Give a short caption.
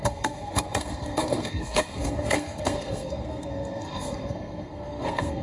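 Stunt scooter rolling over concrete and asphalt.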